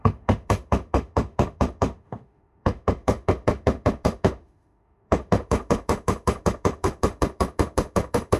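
Small cross pein hammer tapping rapidly on the end of metal tubing held in a mitre jig, about six light metallic taps a second, to splay the tube out into a rivet head. The tapping comes in three runs, with short pauses about two and a half and four and a half seconds in.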